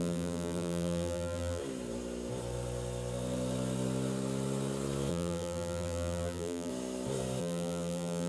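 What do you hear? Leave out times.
The stock exhaust of a 2021 Honda CB125R, its single-cylinder 125 cc engine being revved.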